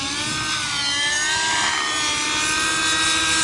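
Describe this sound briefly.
Radio-controlled model helicopter in aerobatic flight.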